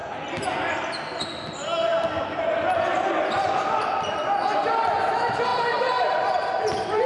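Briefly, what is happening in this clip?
Basketball dribbled on a hardwood gym floor during live play, with players' voices calling out and echoing around a large sports hall.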